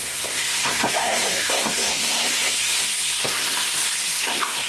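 Cooking oil poured in a stream into a large hot steel pan, sizzling steadily as it spreads over the hot metal.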